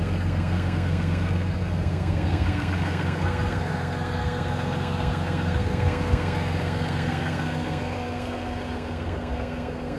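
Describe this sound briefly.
Cummins 6.7 L inline-six turbodiesel idling steadily.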